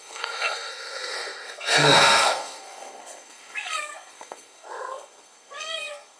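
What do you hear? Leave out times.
Bengal cats meowing.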